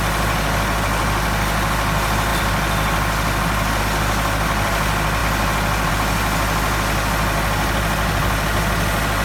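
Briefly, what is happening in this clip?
High-pressure water-washing pump running steadily while its jet sprays onto substation insulators, a constant low engine-like drone under an even hiss.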